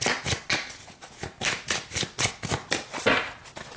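Oracle card deck being shuffled by hand: a rapid, irregular run of short card slaps, several a second.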